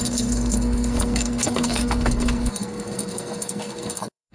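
Small parts and packaging being handled, with scattered light clinks and rattles, over a steady hum that stops a little past halfway through. The sound drops out completely for a moment near the end.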